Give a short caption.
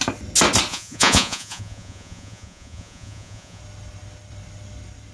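Pneumatic pin nailer firing pins into plywood.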